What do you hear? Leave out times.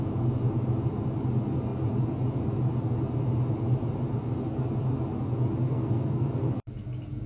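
A steady low hum and rumble holding several constant tones.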